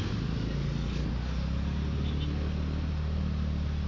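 Motor scooter's engine running with a steady low hum while the scooter pulls away and picks up speed in traffic, over road and wind rumble.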